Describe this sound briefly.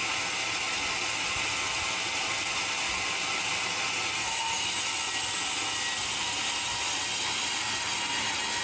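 Band sawmill cutting lengthwise through a large mahogany log.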